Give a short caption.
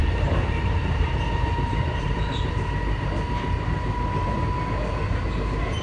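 Taiwan Railways Tze-Chiang express train running at speed, heard from inside the carriage: a steady rumble of wheels on rail with faint whining tones that drift slowly in pitch, and scattered short clicks.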